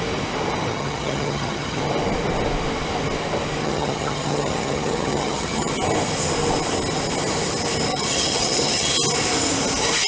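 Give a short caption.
A GB Railfreight Class 66 diesel locomotive passes.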